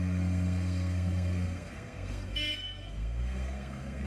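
Diesel engine of a railway breakdown crane running steadily, then easing down a little under two seconds in and continuing at a lower, rougher note. Just after it eases, a short high-pitched horn toot.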